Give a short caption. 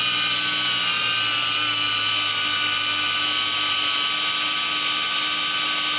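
DJI Avata FPV drone on its stock propellers hovering close by.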